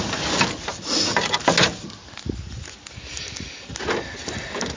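Rubbing and knocking on a handheld camera's microphone, with one sharp knock about one and a half seconds in.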